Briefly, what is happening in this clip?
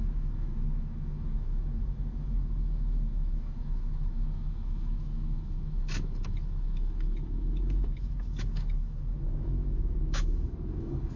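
Steady low rumble inside the cabin of a Renault Clio V as it drives through the city on a wet road: its 1.0 TCe three-cylinder petrol engine running under light load, with tyre noise.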